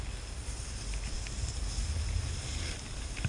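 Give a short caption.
Snowboard sliding and carving over groomed snow: a steady scraping hiss, with low wind rumble on the microphone and a few faint clicks.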